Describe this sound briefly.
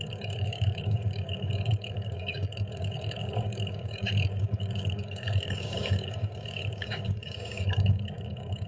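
Wind and road noise on a handlebar-mounted GoPro's microphone as a fixed-gear bicycle rides along a street.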